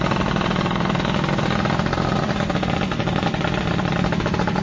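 Small motorcycle engine running steadily with a rapid even pulse, pulling two heavy log sections slung across the bike at walking pace.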